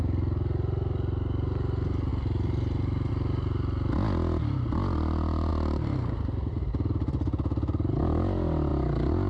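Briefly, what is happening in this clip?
XC 525 quad bike's engine, heard from the rider's seat, running steadily as it rides a dirt track.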